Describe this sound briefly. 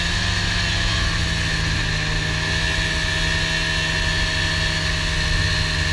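Snowmobile engine running under way.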